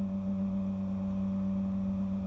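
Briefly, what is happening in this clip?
Outboard motor running steadily at speed, the boat up on plane, with a steady pitch and a brief dip in level late on. A low flickering rush of wind and water sits underneath.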